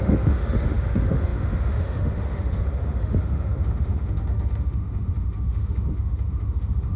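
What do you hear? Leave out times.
Gleaner F2 combine running as it drives over the harvested field: a steady low engine rumble with a few light knocks.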